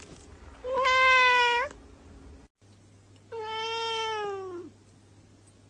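Cat meowing three times: a short meow, a longer one, then a long meow that falls in pitch.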